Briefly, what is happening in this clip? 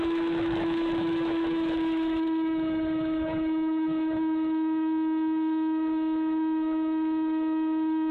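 Electric motor and propeller of an E-flite Pitts S-1S RC biplane, heard from a camera on the plane.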